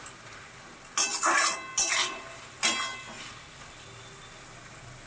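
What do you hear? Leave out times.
Flat metal spatula scraping and stirring a grated ash gourd and coconut mixture in a metal wok, in several sharp scrapes with a faint sizzle between them, as the water it has released cooks off over raised heat.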